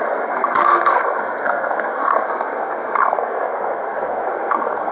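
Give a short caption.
Shallow stony river running in a steady rush over a riffle, with a few short knocks and clicks from handling.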